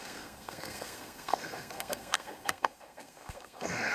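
An Australian Shepherd-mix puppy and a red Queensland heeler moving and sniffing at each other close up, with soft rustling and a few sharp clicks in the middle as the puppy shifts on a metal mesh chair seat.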